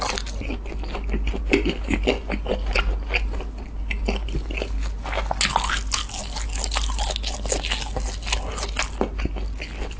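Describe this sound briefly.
Close-miked chewing and biting of oak-smoked pork belly, with crisp, crunchy bites scattered through a run of irregular wet mouth clicks.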